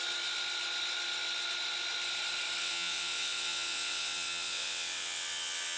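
DeWalt FlexVolt 12-inch sliding miter saw's brushless motor running at a steady high whine as its 60-tooth blade cuts down through a pressure-treated 4x6, the pitch sagging slightly near the end.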